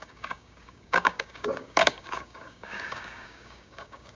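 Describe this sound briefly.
Paper and packaging being handled and worked at a craft table: irregular crisp clicks and rustles, some sharper and louder than others.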